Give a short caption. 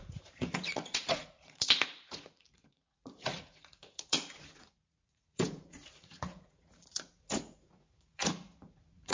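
Glossy slime squeezed, folded and stretched by hand, giving a quick run of wet pops, squelches and clicks as trapped air bursts.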